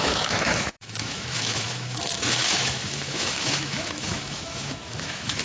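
Rustling and crinkling of dry corn stalks and plastic sacks as ears of corn are picked by hand and put into the sacks, with a brief dropout about half a second in.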